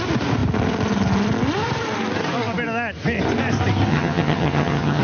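Mercedes E63 AMG V8 Supercar's flat-plane-crank V8 being revved, its pitch sweeping up and down in several blips, then settling to a steady idle for the last two seconds. Heard close up at the exhaust pipe.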